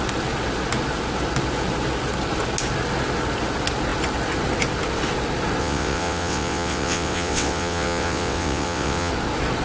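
Hobby knife blade scraping mold lines off a metal miniature: faint, scattered small scratches and clicks, one a little sharper about two and a half seconds in, over a steady low room hum.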